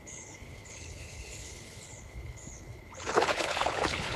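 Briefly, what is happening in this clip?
Birds singing along the shore: repeated short, falling high whistled notes.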